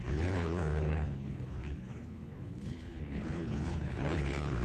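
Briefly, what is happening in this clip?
Motocross bike engines revving hard and easing off as the riders work the throttle around the track.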